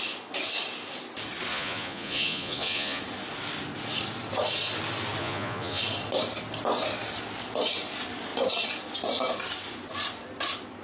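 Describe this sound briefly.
Dry puffed rice being stirred and tossed with a steel spoon in a metal kadai.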